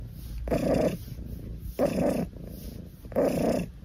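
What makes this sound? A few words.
cat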